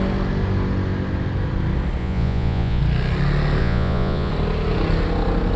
普義里, Zhongli Dist., Taoyuan City - Small railway crossroads
Small railway crossroads, traffic sound, The train runs through
Zhongli District, Taoyuan City, Taiwan, 20 August 2017